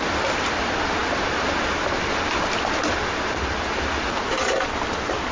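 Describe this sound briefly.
Steady rain falling on a tent shelter's fabric roof, heard from inside.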